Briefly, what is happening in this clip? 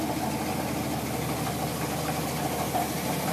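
A 1964 American LaFrance fire truck's 600-cubic-inch Continental six-cylinder gasoline engine running at low revs as the truck creeps along.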